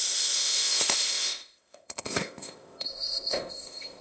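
Small electric blade grinder running steadily while it grinds flaxseed, cutting off about one and a half seconds in. Then come a few clicks as the grinder is opened and knocks as the ground flaxseed is tapped out of the cup.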